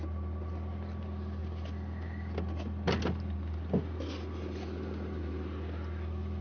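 Lada 2107's inline-four engine idling steadily shortly after a cold start, heard from inside the cabin. A sharp click sounds a little over two and a half seconds in, with a smaller one about a second later.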